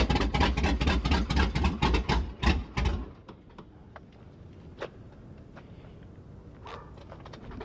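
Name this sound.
truck engine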